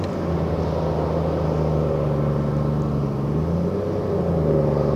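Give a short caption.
Large diesel engine of heavy quarry machinery running steadily, its pitch dipping and rising several times.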